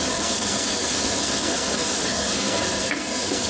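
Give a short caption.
Chopped onion and garlic sizzling in oil in a nonstick frying pan, stirred with a spatula that clicks and scrapes against the pan now and then.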